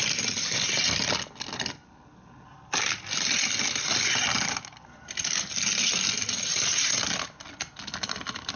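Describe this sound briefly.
Hard plastic toy playset being handled: scattered clicks and clatter as a die-cast toy fire truck is set on the plastic track.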